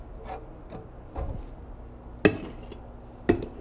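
Scattered knocks and clatters of tools and materials being handled on a workbench: a trowel, a tub of modified roofing mastic and a sheet-metal scupper flashing. The loudest knock comes about two and a half seconds in, and another a second later.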